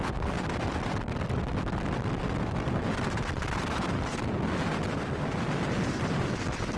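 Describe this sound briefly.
Wind buffeting the microphone over the steady rush of an inflatable boat running across choppy water, an even, unbroken roar with no distinct engine note standing out.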